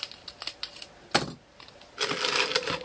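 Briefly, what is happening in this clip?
Resin diamond-painting drills rattling and pouring from a plastic bag into a plastic tray and storage pots.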